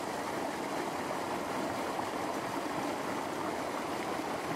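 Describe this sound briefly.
Shallow river water flowing steadily.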